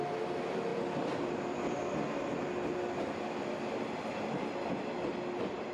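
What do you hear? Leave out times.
Yellow 115-series electric multiple unit pulling out of a station. Its traction motors hum and rise in pitch as it gathers speed.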